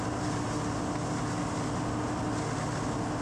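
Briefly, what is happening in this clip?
Tractor-driven Gehl grinder-mixer running steadily, its hammer mill grinding ear corn over the tractor engine's hum.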